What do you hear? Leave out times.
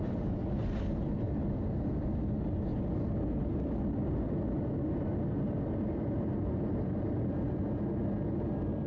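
Steady cabin noise of an Airbus A321 rolling along the runway after landing: the engines running and the rumble of the roll.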